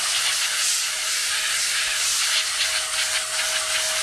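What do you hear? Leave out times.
Handheld electric air blower running in three runs, each a steady high motor whine over rushing air.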